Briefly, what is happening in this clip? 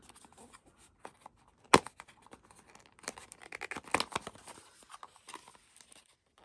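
Hands picking open a small paperboard product box and drawing out a highlighter compact. There is rustling and scraping of cardboard with sharp clicks and snaps.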